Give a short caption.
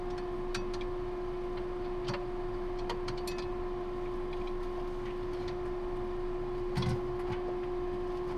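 Steady machinery hum of the space station cabin, with scattered metallic clicks and knocks as a manovacuummeter pressure gauge is fitted onto a hatch and screwed on by hand.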